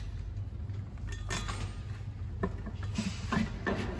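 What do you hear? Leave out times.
Workshop sounds of a gearbox being unbolted and freed.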